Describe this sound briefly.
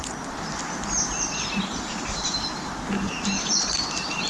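Small birds chirping at many scattered moments.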